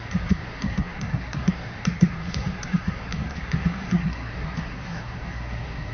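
Typing on a computer keyboard: a quick, uneven run of key clicks as a short line of text is entered, thinning out about two-thirds of the way through.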